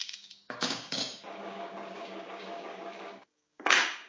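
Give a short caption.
Metal hold-down clamps clicking and sliding in the aluminium T-slot fence and T-track of a table saw sled.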